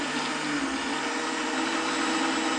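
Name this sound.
blender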